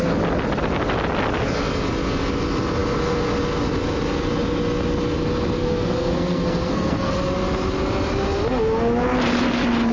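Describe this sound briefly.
Sport motorcycle engine running at highway cruising speed, with wind rushing over the bike.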